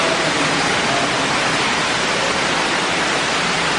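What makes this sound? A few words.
noise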